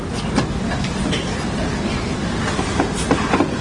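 A few light wooden knocks and clicks from a wooden Montessori geometric cabinet's drawer and shape trays being handled, over a steady hiss and rumble of old film sound.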